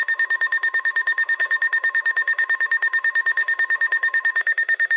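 Weather alert radio sounding a warning alarm: a loud, rapid beeping together with the steady NOAA Weather Radio warning tone, signalling an incoming flood warning broadcast. The steady tone stops a little before the end and the beeping cuts off suddenly just after.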